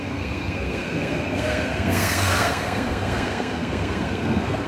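Subway train running alongside the platform, its wheels and motors making a steady whine, with a brief loud hiss about two seconds in.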